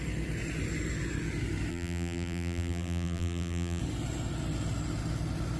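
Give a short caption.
Rice combine harvester's engine and threshing machinery running steadily under load.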